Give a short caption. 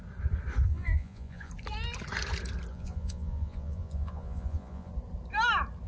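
Lake water sloshing and splashing around the legs of someone wading knee-deep, under a steady low rumble, with a few short voice sounds.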